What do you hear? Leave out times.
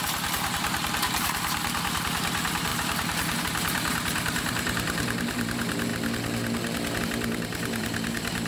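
Single-cylinder Yanmar diesel engine of a Quick G1000 walking tractor running steadily with a rapid, even beat.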